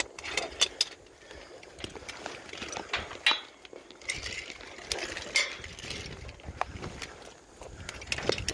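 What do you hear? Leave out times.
Scattered clicks, clinks and rustling of hand tools, cables and climbing gear being handled, with low rumbles now and then.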